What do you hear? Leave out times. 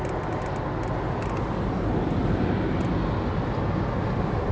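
Steady road noise inside a moving car's cabin at highway speed: the hum of tyres and engine, even throughout.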